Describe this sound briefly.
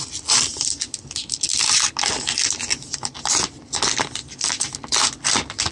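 Plastic wrapper of a Topps baseball card pack crinkling and tearing as it is worked open by hand, in irregular crackles and rips. The pack is stubborn to open.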